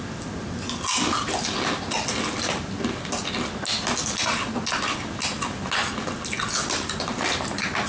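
Lay's potato chips crunching as they are bitten and chewed, a run of irregular crisp crunches starting about a second in.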